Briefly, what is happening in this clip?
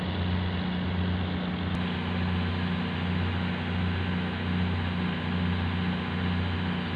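A boat's engine running steadily, with an even, regular low throb.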